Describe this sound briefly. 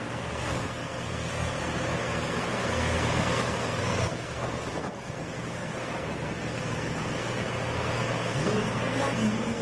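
Fendt Favorit 612 LSA tractor's six-cylinder diesel engine running hard under full load as it drags a tractor-pull sled, holding a steady note.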